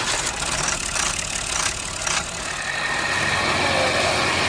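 Tractor engine running steadily with a low throbbing note, growing louder about three seconds in.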